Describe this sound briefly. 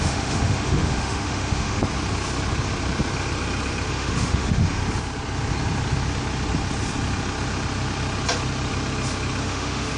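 Komatsu WA100 wheel loader's diesel engine running steadily, with faint clicks here and there.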